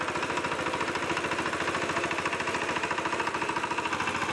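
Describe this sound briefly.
Power tiller engine running steadily with a rapid, even chug as the machine works a flooded paddy field.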